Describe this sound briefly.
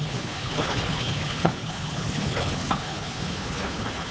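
LMS Stanier Black Five 4-6-0 steam locomotive No. 5428 pulling out with its cylinder drain cocks hissing.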